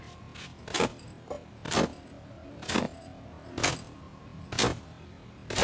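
A thin cotton towel slapping against long wet hair, six sharp whacks about a second apart, as the hair is beaten dry.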